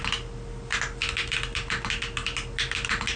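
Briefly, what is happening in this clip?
Continuous touch-typing on a Geonworks Frog Mini mechanical keyboard with Geon Clear switches and GMK Hennessey keycaps: a dense, fast run of key clacks, broken by several brief pauses.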